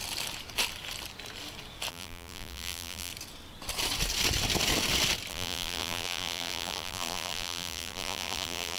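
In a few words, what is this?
aluminium foil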